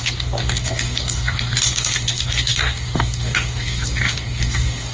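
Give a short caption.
A cat chewing food from a dish, with faint, irregular crunching clicks.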